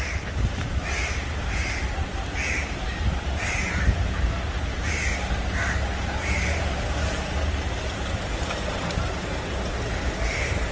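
A crow cawing in a string of short calls, one every half second to a second for about the first seven seconds, then once more near the end, over a steady low rumble.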